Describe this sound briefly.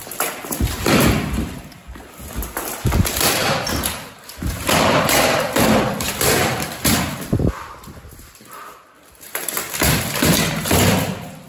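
Padded practice swords striking each other and the fighters' armour in quick clusters of thuds and slaps.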